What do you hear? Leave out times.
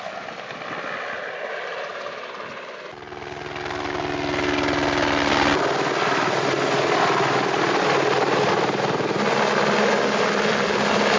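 Helicopter turbine and rotor running steadily.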